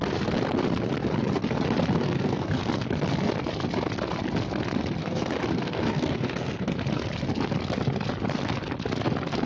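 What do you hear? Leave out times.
Loud, steady wind buffeting the microphone, with a low rumble underneath.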